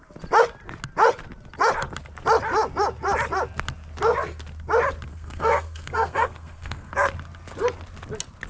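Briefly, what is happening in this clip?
A dog barking again and again in quick runs of short barks.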